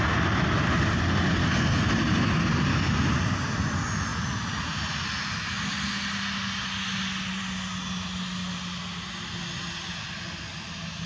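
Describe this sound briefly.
Boeing 737 jet engines in reverse thrust just after touchdown.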